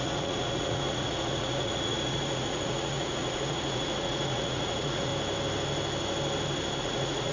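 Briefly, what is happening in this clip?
Mazak CNC lathe running under program, its spindle turning at about 2,000 rpm while the turning tool feeds along the bar's outside diameter. The sound is a steady machine drone with a steady high whine.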